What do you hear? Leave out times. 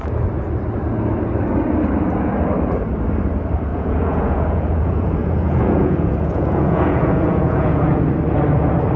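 Jet engines of a low-flying Boeing 737 air tanker passing overhead.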